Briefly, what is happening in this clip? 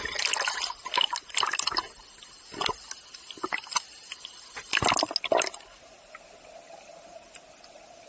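Water sloshing and splashing around a half-submerged action camera, heard partly from under the surface, in irregular bursts.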